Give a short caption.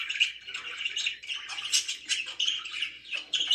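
Caged budgerigars chattering and chirping without a break, a dense mix of continuous chatter and many short, sharp chirps.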